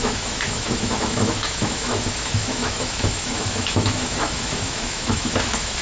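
Hands folding small pieces of paper on a plastic tabletop: scattered soft clicks, taps and paper rustles, the sharpest tap right at the start and another about four seconds in.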